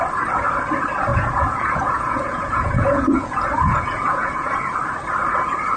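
Steady rush of falling rain and running water, with a few low thumps about one and a half, three and four seconds in.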